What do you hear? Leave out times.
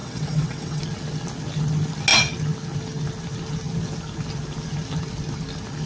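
Piped choux-dough fingers (bulah al-sham) frying in a pot of oil that started cold: a faint steady fizz and crackle of small bubbles, over a low steady hum.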